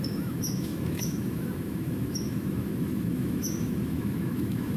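Short high chirps from a small animal, repeated irregularly about once a second, over a steady low rumble.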